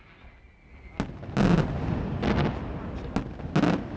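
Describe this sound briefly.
Fireworks display.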